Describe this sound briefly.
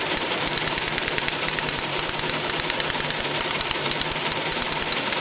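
Teletype Model 28 page printer running at 100 words per minute, its fastest speed.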